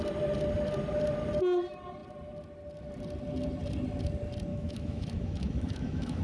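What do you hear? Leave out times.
A train arriving at a station platform.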